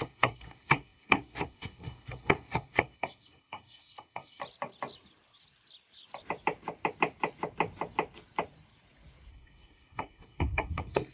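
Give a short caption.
Kitchen knife chopping an onion on a wooden cutting board covered with cheesecloth.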